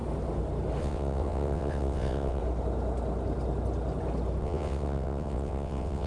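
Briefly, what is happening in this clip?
Fishing boat's engine running with a steady low hum, under the rush of wind and water on the open sea.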